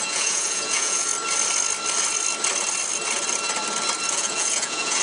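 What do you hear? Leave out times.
Wood lathe turning a large wooden blank while a hand-held turning tool cuts into it: a steady, dense scraping and chattering of the tool edge on the spinning wood, with a constant thin whine underneath.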